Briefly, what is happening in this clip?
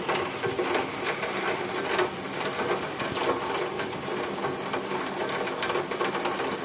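Rain pattering in a thunderstorm: a steady hiss with a dense, irregular run of sharp drop ticks close to the microphone.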